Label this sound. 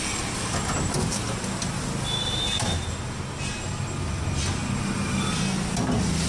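refrigerator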